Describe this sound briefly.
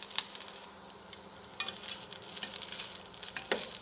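Wooden chopsticks stirring and tossing shredded pork in a nonstick frying pan, with a light sizzling crackle as the meat dry-roasts and scattered clicks of the chopsticks against the pan.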